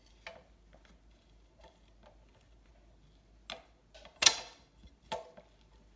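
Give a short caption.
Thin wooden dowel rolling pin knocking and clicking against a granite countertop as fondant is rolled out under the palms: scattered, irregular taps.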